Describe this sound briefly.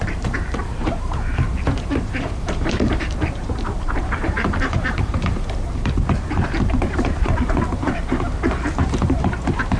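Mixed flock of mallard ducks and wild turkeys calling as they forage: a busy, constant chatter of short quacks and clucks.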